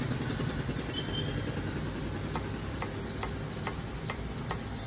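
An engine idling steadily, with a low even rumble. From about halfway through, a run of light clicks comes about two or three times a second.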